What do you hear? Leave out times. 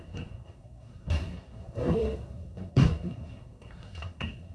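Rolling pin worked back and forth over a sheet of laminated dough on a work table.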